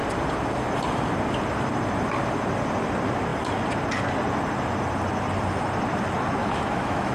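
Tennis racket strikes on a ball during a practice rally, several sharp pops a second or more apart, over a steady outdoor background rumble.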